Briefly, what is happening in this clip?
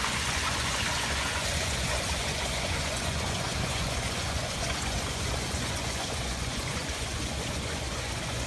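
Fountain water splashing and pouring steadily into its pool.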